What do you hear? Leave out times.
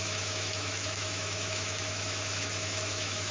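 Gyoza sizzling in a frying pan, a steady hiss with a low hum under it, its level stepping up and down a few times.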